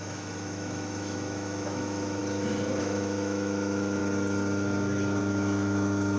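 Single-phase capacitor-start induction motor running with no load on its shaft: a steady electrical hum that grows gradually louder.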